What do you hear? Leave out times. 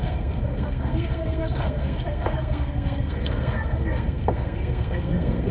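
A heavy machete-like knife chopping fresh tuna on a wooden chopping block: irregular sharp chops.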